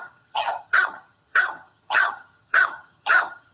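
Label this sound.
dog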